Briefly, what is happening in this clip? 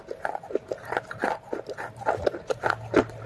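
Pieces of a wet baked clay pot being bitten and chewed: a dense, irregular run of sharp crunches and crackles.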